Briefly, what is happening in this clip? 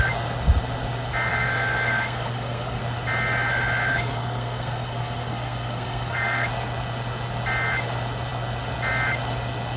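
Emergency Alert System Required Weekly Test.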